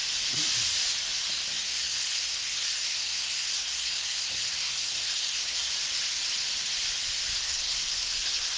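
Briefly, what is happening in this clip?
Small steam tank locomotive standing with steam blowing off above it: a loud, steady hiss, typical of the safety valves lifting at full boiler pressure.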